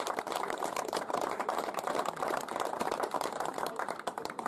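A small group of people applauding by hand, many quick overlapping claps.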